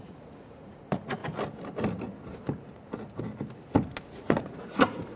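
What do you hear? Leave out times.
Plastic trim tool prying at the push-pin retainers behind a plastic wheel well liner, with the liner being handled.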